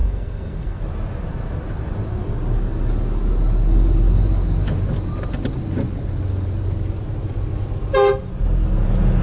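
A passing bus gives one short horn toot near the end, a thank-you signal to the car that gave way. Underneath is a steady low engine rumble heard from inside the car's cabin.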